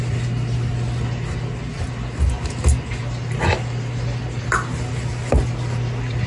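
A cat-toy wand stick tapping and knocking against the stair treads, a few scattered taps with the sharpest about five seconds in, over a steady low hum.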